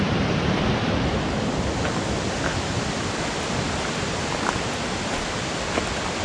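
Steady rushing outdoor noise, with a few faint ticks.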